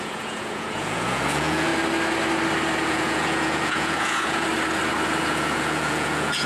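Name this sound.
tractor engine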